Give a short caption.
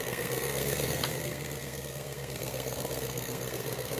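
A 2020 Ford Shelby GT500 prototype's supercharged 5.2-litre V8 idling steadily through its quad exhaust tips.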